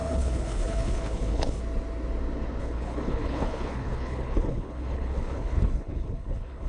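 Toyota Starlet's exhaust heard right at the tailpipe while the car drives: a steady low engine drone under road and wind noise, with a single click about one and a half seconds in.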